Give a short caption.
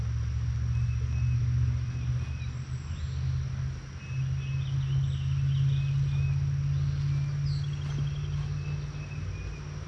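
Rural outdoor ambience: insects keep up a steady high buzz while birds chirp in short repeated phrases.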